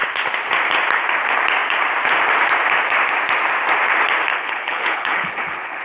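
An audience applauding: a dense patter of many hands clapping that thins out and fades near the end.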